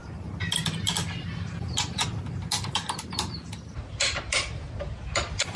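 Irregular light metallic clicks and taps from small steel parts and tools being handled against a homemade lathe's steel bed, about a dozen in all, unevenly spaced.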